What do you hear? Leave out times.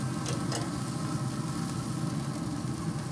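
Grilla Grills Silverbac pellet grill's fan running with a steady, even hum.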